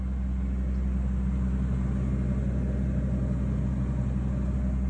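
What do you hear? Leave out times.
A Caterpillar 320DL excavator's six-cylinder diesel engine runs at a steady speed with a deep, even hum and the cooling fan turning.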